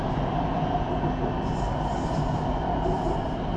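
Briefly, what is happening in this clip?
Inside the carriage of an elevated electric train on the move: a steady rumble and hum of wheels and motors.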